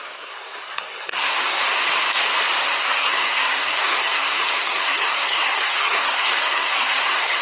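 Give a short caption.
Rain falling onto puddles and wet ground, a steady hiss with scattered ticks of single drops.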